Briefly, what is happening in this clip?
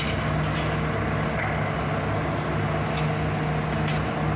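A Liebherr mobile crane's diesel engine runs steadily under load while it hoists a personnel basket. About a dozen brief sharp noises are scattered irregularly over it.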